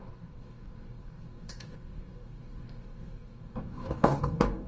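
Clicks and clatter of metal tools and parts being handled: a sharp click at the start, a faint one a little under two seconds in, and a burst of clattering about four seconds in, the loudest part.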